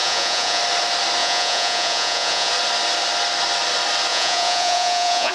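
Red by Kiss Tourmaline Ceramic 1875 Pro hair dryer running steadily, blowing air through the hose of a soft bonnet attachment: a constant rush of air with a steady motor whine.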